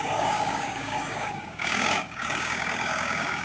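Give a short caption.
Mahindra Arjun tractor's diesel engine running steadily.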